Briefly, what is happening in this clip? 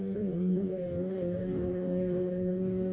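Yamaha XJ6's inline-four engine heard from the saddle while riding.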